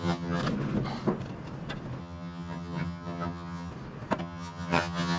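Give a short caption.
Roof tiles clinking and knocking against each other and the wooden battens as they are handled and set in place, a run of short sharp knocks.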